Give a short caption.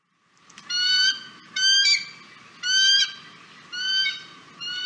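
Bald eagle calling in high, whistled notes that rise in pitch.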